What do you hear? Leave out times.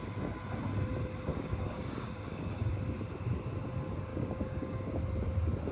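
Inside a moving MTR East Rail Line MLR (Metro-Cammell) electric multiple unit: a steady low hum with a motor whine that rises slowly in pitch as the train gathers speed.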